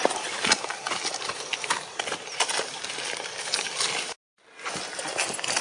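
Crackling and clicking of dry leaf litter. After a brief dropout about four seconds in, a baby long-tailed macaque screams in high, arching squeals, a distress cry for milk.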